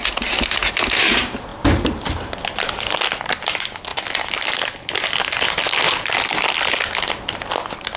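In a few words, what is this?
plastic packaging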